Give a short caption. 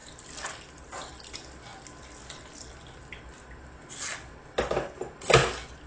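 Water poured from a jug into a clay pot of vegetable curry, with a ladle stirring through it, adding water to simmer the vegetables. Scattered clicks of the ladle against the clay pot.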